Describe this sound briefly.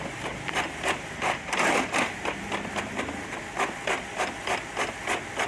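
Inkjet printer printing.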